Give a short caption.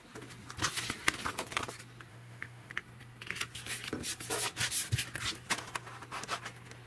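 Hands handling a vinyl sheet on a plastic cutting mat: irregular rustling and scraping with scattered sharp clicks, over a low steady hum.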